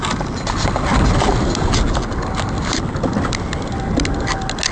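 Steady low rumble of wind and water on an open boat, with scattered clicks and knocks from handling a fishing rod and baitcasting reel while it is cranked. A few of the clicks near the end are sharper.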